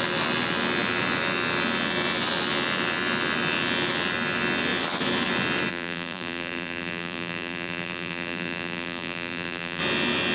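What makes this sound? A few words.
facial roller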